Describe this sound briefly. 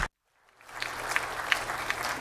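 Audience applauding with many hands clapping.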